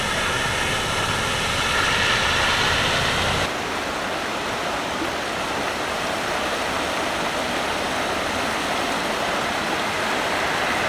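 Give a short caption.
Floodwater rushing: first a car splashing through a flooded street.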